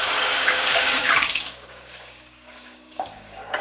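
Water running from a tap for about a second and a half, then shut off.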